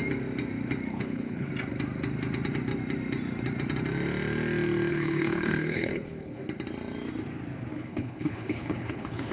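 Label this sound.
motorcycle engine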